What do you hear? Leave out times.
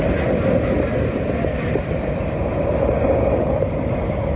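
Freight train of high-sided open-top cars rolling past, wheels running steadily on the rails.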